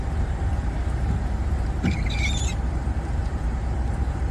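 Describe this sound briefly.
Outdoor ambience after a storm.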